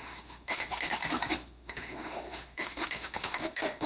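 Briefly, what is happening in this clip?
Metal spoon stirring thick mug-cake batter in an enamel mug, scraping and clinking against the mug's sides in quick runs.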